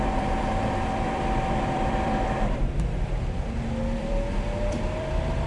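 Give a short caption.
DAB E.sybox pump's motor running with a steady whine.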